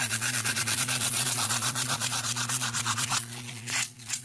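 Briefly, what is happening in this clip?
Emery cloth rubbed back and forth along a gas furnace flame sensor's metal rod: a fast, scratchy rubbing with a few sharper clicks, cleaning the rod.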